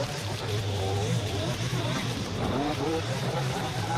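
Gas string trimmers running steadily at high throttle, cutting through dry dead weeds and brush.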